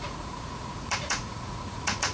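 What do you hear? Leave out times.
Three presses on a TV remote control's buttons, each a quick double click, as the settings menus are backed out of.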